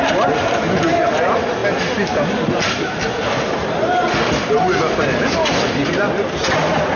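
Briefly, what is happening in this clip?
Hall chatter from many people, with sharp clacks of the ball and rod figures on a table-football table throughout.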